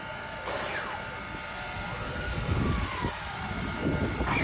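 Clover Valley Lumber Co. No. 4 steam locomotive hissing steam, with louder irregular chuff-like bursts about every second.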